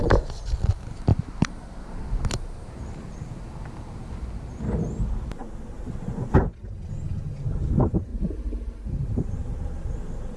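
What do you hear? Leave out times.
A parked car's engine idling steadily.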